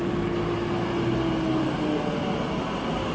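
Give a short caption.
Electric S-Bahn multiple unit, a Bombardier Talent 2, pulling away from the platform. A steady electric hum gives way to the stepping.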